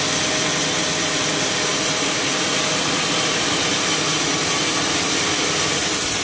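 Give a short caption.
Band sawmill running steadily with its engine, a loud continuous machine sound.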